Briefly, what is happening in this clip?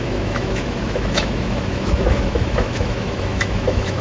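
Irregular sharp clicks and taps of wooden chopsticks on a wooden tray, along with eating and mouth sounds, while scraps of noodles are picked up and eaten. A steady low hum runs underneath.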